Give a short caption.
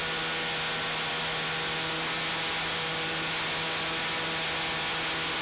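Motor of a radio-controlled model aircraft heard from its onboard camera.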